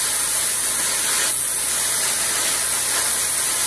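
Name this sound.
ambient noise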